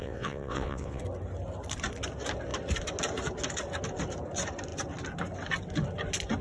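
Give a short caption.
Dogs' claws clicking on wooden porch steps and decking: an irregular run of quick light taps as the dogs move about.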